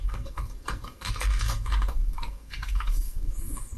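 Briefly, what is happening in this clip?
Computer keyboard typing.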